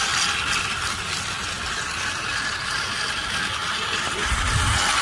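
Battery-powered plastic toy trains running on plastic track: a steady whirring rattle of small motors, gears and wheels. A low rumble joins in about four and a half seconds in.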